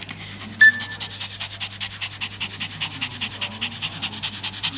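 Australian Silky Terrier in labour panting rapidly and evenly, the heavy panting of a bitch whelping. A brief high-pitched squeak stands out about a second in, over a low steady hum.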